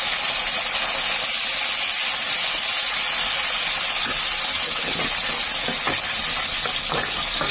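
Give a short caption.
Pieces of rohu fish frying in hot oil in a kadai: a steady, loud sizzle.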